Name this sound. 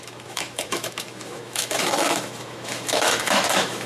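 bubble wrap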